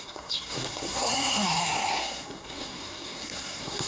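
A faint breathy sigh from a person about a second in, with a short low falling voice in it. The rest is quiet apart from a light click.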